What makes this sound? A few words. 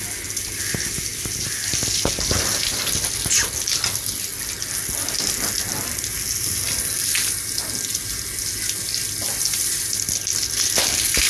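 hose spray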